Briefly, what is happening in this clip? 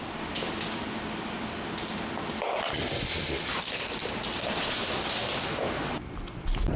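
A dog's claws clicking and scraping on a hardwood floor as it trots about.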